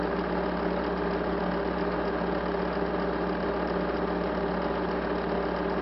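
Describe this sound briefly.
A steady, even mechanical hum made of several held tones.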